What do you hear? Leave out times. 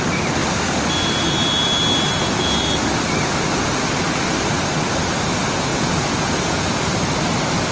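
Steady rushing roar of a swollen, fast-flowing mountain river running high and white after heavy rainfall.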